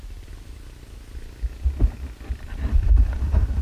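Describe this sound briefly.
Dirt bike engine idling, a low muffled rumble.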